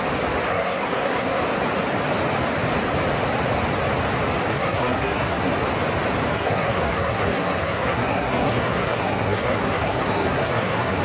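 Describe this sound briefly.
Fast mountain river rushing over rocks through whitewater rapids: a steady, unbroken rush of water.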